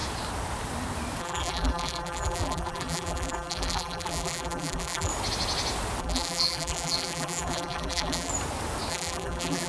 Malá Hraštice, Malá Hraštice, Czechia - Forest ant hill
The buzzing sound of a busy spring anthill. Birds singing.
Recorded with Zoom H2n, 2CH stereo, deadcat.